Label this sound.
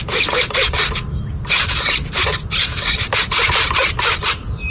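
ducted fan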